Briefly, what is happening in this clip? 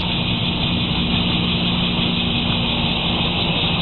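Steady outdoor background noise: an even high-pitched hiss with a faint low hum beneath it, unchanging throughout. Nothing distinct is heard from the cat.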